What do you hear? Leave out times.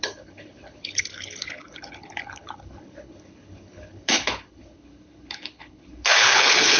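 Cucumber slices and jicama chunks clatter one by one into a plastic blender jar.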